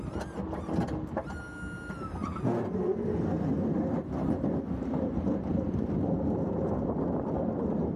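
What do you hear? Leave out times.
Ford F-350 pickup's engine running as the truck plows, its pitch rising and falling with the throttle, over a steady rush of road and wind noise.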